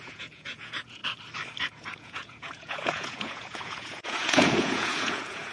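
Australian Cattle Dog whining and panting in short, rapid bursts. About four and a half seconds in comes a loud splash as a dog goes into the water.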